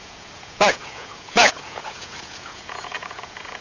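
A black retriever barks twice, short and loud and close by, under a second apart, followed by faint rustling.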